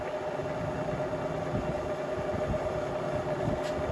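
Vertical milling machine running with its spindle at 1000 RPM and an edge finder in it: a steady mechanical hum with one constant high note.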